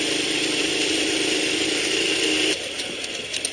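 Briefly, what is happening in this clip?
Honda Super Cub 110's small air-cooled single-cylinder four-stroke engine running on the move, its pitch stepping with gear changes and speed.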